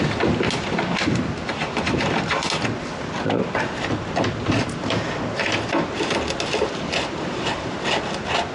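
A screwdriver working the screws of a motorcycle's rear lamp lens, with irregular small clicks, taps and scrapes of metal on plastic.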